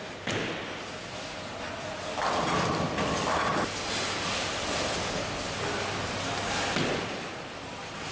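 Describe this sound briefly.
Bowling alley.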